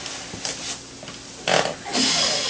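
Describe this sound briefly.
A person's effortful breathing while straining into a crane pose.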